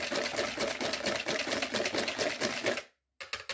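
Wire balloon whisk beating egg yolks, sugar and cream in a mixing bowl by hand, the wires clicking and scraping against the bowl in quick, continuous strokes. The whisking stops about three seconds in, followed by a few short taps.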